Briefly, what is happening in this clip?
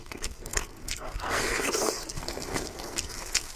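Close-miked eating sounds: biting into and chewing braised pork hock, with meat and skin being torn from the bone by gloved hands, a steady run of sharp wet clicks and smacks.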